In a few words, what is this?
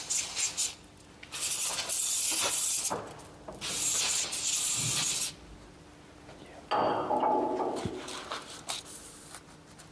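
spray can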